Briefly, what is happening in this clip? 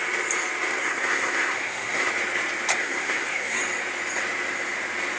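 Tractor running under load while pulling a Degelman Pro-Till disc, heard from inside the cab: a steady drone with a thin high whine, and now and then a short click or knock.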